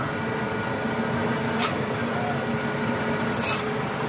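Electric band saw running with a steady hum while its blade cuts through a large grass carp, with a few short, high rasps as the blade bites through the fish.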